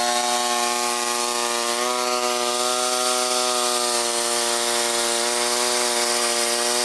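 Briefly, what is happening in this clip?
Allis-Chalmers 410 garden tractor's engine running steadily under load while driving a rear-mounted rototiller through soil.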